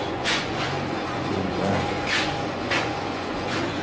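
Four brief rustles of a person moving and handling a paper tape measure, over a steady low hum.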